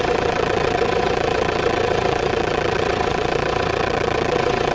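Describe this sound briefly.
Volkswagen Sharan's 1.9 TDI four-cylinder turbodiesel idling steadily, with a steady whine from its power steering pump. The pump had gone noisy from low fluid through a leak and has just been topped up with ATF. The owner says something is evidently wrong with the pump.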